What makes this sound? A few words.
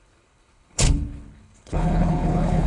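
excavator engine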